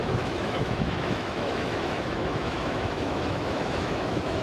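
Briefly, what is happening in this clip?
CSX freight train of autorack cars rolling past: a loud, steady rumble and clatter of steel wheels on the rails.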